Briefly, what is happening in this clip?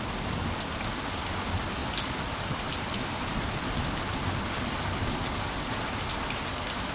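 Steady rain falling, with many individual drops ticking on a surface.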